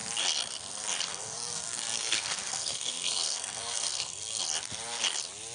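Small electric string trimmer, its motor whining as the line cuts grass, the pitch dipping and recovering over and over as the line bites into the growth.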